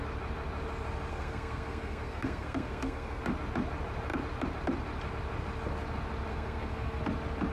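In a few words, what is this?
hammer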